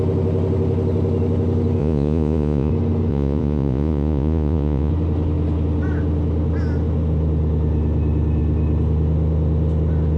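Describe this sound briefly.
Birds chirping.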